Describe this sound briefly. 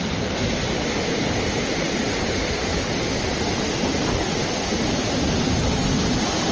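Large Alpine waterfall roaring close by.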